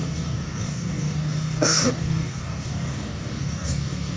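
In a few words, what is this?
cough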